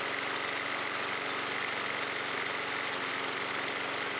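Craftsman 6.25 horsepower push mower's small single-cylinder engine running steadily at an even pitch, idling a bit low, which the owner takes as an idle speed that needs adjusting.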